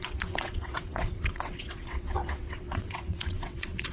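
A kitten crunching dry kibble from a bowl: a quick, irregular run of crunches.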